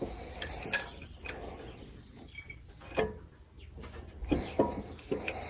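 Irregular sharp metallic clicks and clinks, about seven in a few seconds, from hand work on a hay baler's piston, with tools and parts knocking against the steel frame.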